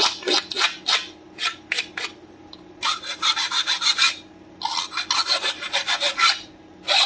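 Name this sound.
file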